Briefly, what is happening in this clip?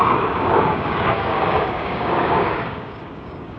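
A Blue Angels jet flying past.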